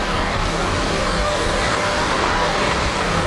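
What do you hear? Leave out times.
A Mazda MPV minivan approaching and pulling up.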